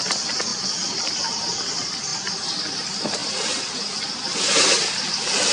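Insects buzzing steadily in the forest, a high, even drone. Louder noisy bursts come in from about four and a half seconds in.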